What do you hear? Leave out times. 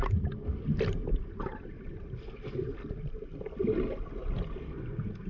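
Water heard through a submerged camera's microphone.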